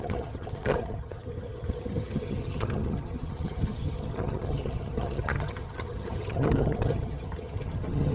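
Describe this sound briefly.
Onewheel electric board's hub motor humming steadily as it rolls over a dirt trail.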